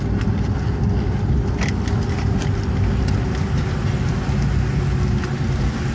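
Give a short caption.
Car engine running and tyres rolling over a concrete road, heard from inside the car's cabin: a steady low hum with scattered small clicks and knocks.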